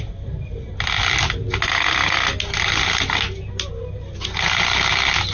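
Small electric motor of a homemade toy tractor whirring in three bursts, with clicking and rattling from its broken gearbox as the stripped gears slip and the wheels fail to drive it up the mound.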